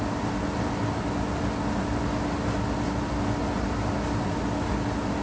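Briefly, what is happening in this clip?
Air conditioner running steadily: an even rush of blown air with a constant low hum.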